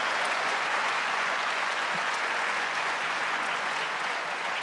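Theatre audience applauding, a dense steady clatter of many hands that eases off slowly.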